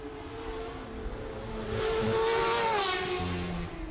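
Classic superbike racing motorcycle coming up the road under power, its engine note growing louder and rising slightly, then passing close by about two and a half seconds in with a sudden drop in pitch as it goes away.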